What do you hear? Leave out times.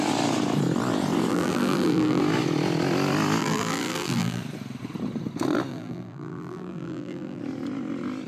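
Dirt bike engines, a 2013 KTM 250 SX-F four-stroke single among them, revving up and down over and over, the pitch climbing and dropping with throttle and gear changes.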